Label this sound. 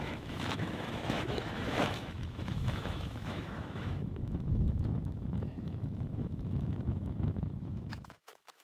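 wind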